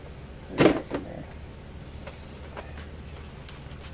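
A plastic paint bottle being handled: one short, loud clunk about a second in and a lighter knock just after it, then a few faint small clicks.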